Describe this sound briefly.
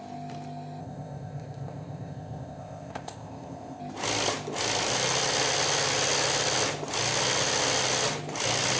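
Industrial sewing machine doing free-motion embroidery.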